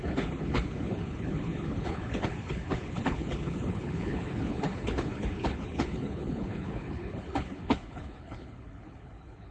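Train of passenger coaches rolling past at close range, wheels clicking over the rail joints in an irregular clickety-clack. The sound fades away as the last coach passes near the end.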